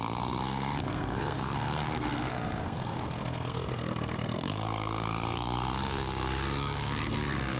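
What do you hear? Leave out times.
Small four-stroke single-cylinder engine of a Honda CRF110 pit bike revving up and dropping back again and again as it is ridden hard around a dirt track.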